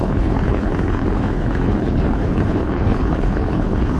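Harley-Davidson Breakout's V-twin engine running steadily at highway cruising speed, heard close up over a constant rush of wind.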